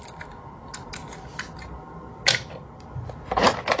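Toy cars being handled, with irregular light clicks and taps and a few louder clatters in the second half, ending in one sharp click.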